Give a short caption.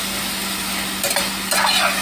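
Chicken, mushrooms and green beans in teriyaki sauce sizzling gently in a stainless steel skillet on reduced heat, while a spatula stirs them, scraping and knocking against the pan several times over the steady sizzle.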